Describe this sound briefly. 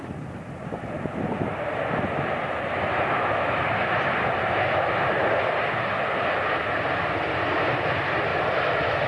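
Airliner engines running loud.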